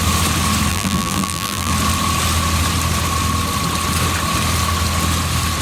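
Boat engine running steadily at low speed: an even low hum with a thin steady high tone above it, over wind and water noise.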